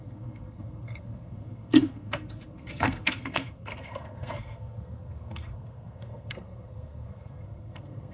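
A die-cast model double-decker bus (Masterpiece Collectibles Volvo B9TL) is set down on a tabletop with a sharp knock about two seconds in. A quick cluster of light clicks and taps follows as it is handled, then scattered faint ticks as it is picked up, over a low steady hum.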